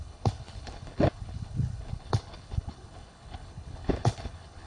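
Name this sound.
chopping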